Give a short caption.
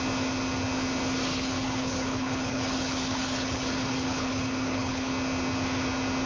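Steady one-tone hum over an even hiss, the background of a webcam's audio feed.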